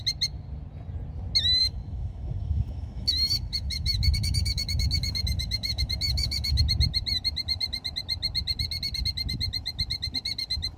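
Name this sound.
killdeer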